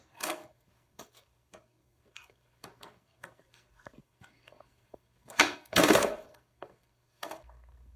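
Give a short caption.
Skateboard attempts on concrete.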